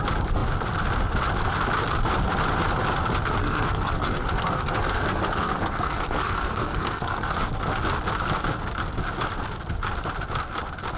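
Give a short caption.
Wind buffeting the microphone of a camera carried by a rider on a galloping horse: a loud, steady rush of noise that does not let up.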